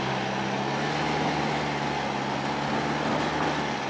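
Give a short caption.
Mercedes-Benz GLC 300d's four-cylinder diesel engine running under off-road driving.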